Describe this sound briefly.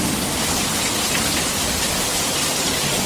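Heavy rain falling steadily, with low thunder rumbling again and again.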